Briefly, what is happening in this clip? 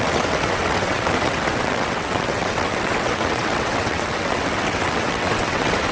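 Heavy rain falling steadily on fig trees, an even, unbroken hiss.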